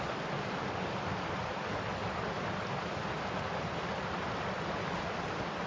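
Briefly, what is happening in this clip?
Mountain stream rushing steadily over rocks.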